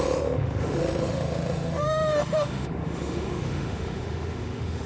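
Motorcycle engines running and revving in street traffic, with a short rising-and-falling call about two seconds in.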